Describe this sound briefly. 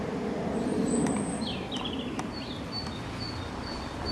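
RC 6x6 Mercedes truck's motor and gears whining, the pitch rising and falling as it drives over leaf litter.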